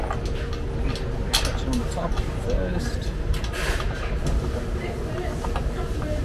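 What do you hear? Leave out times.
Scattered clicks, light knocks and rattles of a hex key on a mount bolt and of a metal MOLLE grid panel being lifted and positioned.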